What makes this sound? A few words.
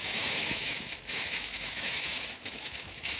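crinkling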